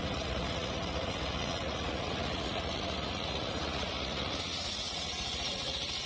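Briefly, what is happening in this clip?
Homemade table circular saw running steadily while ripping a mahogany log lengthwise, its large blade cutting continuously through the wood.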